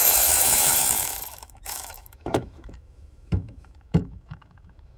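Cordless electric ratchet whirring as it spins a stud out of an exhaust manifold heat shield, stopping after about a second. Then a few short metal knocks as the parts and tool are handled.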